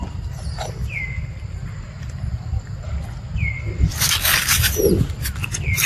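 Monkeys scrambling through dry leaf litter, a burst of rustling and crackling about two-thirds of the way in. A short high call that dips and levels off repeats about every two and a half seconds, over a low rumble.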